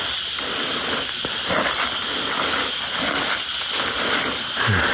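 Night insects chirping in fast even pulses, about seven a second, which stop about two seconds in and leave a steady high insect hiss. Soft rustles of footsteps through tall grass come now and then.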